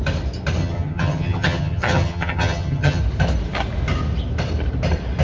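Metal hand tools clicking and knocking against a car's front suspension arm as it is worked on, a few irregular sharp clicks a second over a low rumble.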